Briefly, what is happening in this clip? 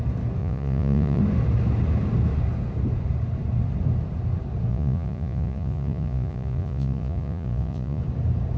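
Steady low rumble of a TEMU2000 Puyuma tilting electric train running at speed, heard from inside the passenger car, with a few faint clicks.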